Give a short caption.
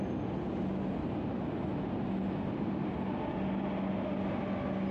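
Madrid Metro electric train pulling into an underground station: a steady running noise of wheels on rail, with a motor whine that falls in pitch as it slows to a stop.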